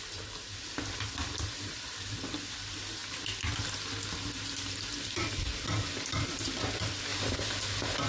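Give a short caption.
Hot oil sizzling steadily around pieces of yogurt dough frying in a pan, with irregular sharp clicks as metal tongs knock against the pan while the pieces are turned over.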